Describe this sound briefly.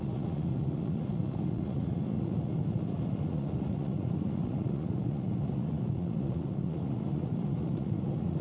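Steady low rumble and rush of a Boeing 777-300ER's GE90 jet engine and airflow, heard inside the cabin from a seat beside the engine in flight.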